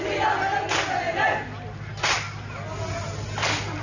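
Onamkali dancers clapping their hands in unison: three sharp group claps about a second and a half apart, at about one, two and a quarter, and three and a half seconds in. A group of men's voices calling out at the start fades away after about a second and a half.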